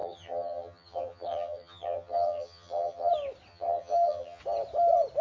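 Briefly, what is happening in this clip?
Spotted doves cooing.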